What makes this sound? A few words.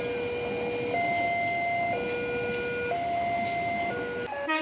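level crossing signal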